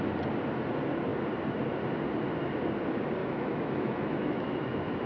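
New York City subway car running between stations: a steady rumble and hiss of wheels on rail and the car's running gear, heard from inside the car.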